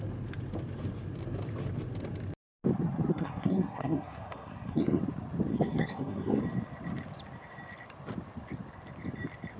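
Low steady rumble of a car creeping over gravel, heard inside the cabin as it pulls into a parking spot. After a sudden break of silence about two and a half seconds in, outdoor wind buffets the microphone in uneven gusts.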